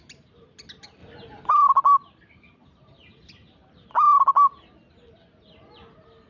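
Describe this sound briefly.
Zebra dove (perkutut) cooing.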